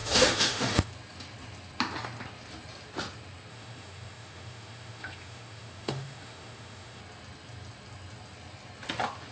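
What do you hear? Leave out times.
Liquid seasonings dripping from a spoon into a stainless steel mixing bowl.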